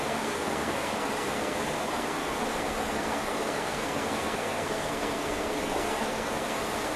remscheid, eschbachtal: wasserwerk, gully - the city, the country & me: remscheid waterworks, gully
the city, the country & me: may 8, 2011